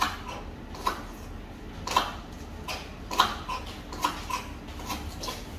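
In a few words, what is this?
knife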